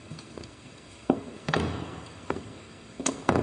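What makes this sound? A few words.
tool knocks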